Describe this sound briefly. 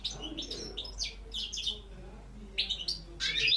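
European goldfinch singing.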